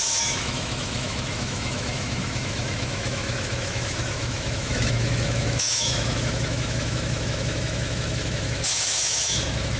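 Hino Profia truck's F17E diesel engine idling steadily, a little louder from about halfway through. Three short hisses cut in over it, the last one the longest.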